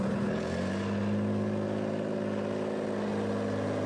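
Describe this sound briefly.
Tatra 813 8x8 truck's diesel engine working hard as the truck climbs out of a steep mud pit.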